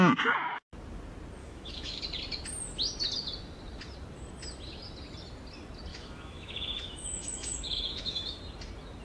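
A cow moos once, a loud call of about a second and a half whose pitch drops at the end before it cuts off suddenly. Then a small songbird chirps and twitters in short high phrases.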